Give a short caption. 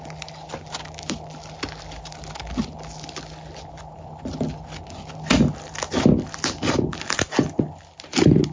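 Hands squeezing and kneading crunchy slime full of small beads, giving irregular crackles, crunches and sticky pops.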